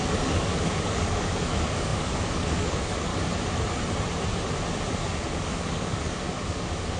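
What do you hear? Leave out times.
Muddy flash-flood water rushing through a river ravine and pouring over a stepped bank.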